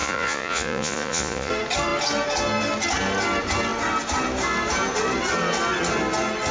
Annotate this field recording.
Into a main commercial street of Amsterdam, people playing an harmonium machine. A person seeing I'm recording is trying to destroy the sound waving his thingy, out of spice. The recording is damaged but I thought it was important to talk about it. It's relative to Amsterdam overtourism.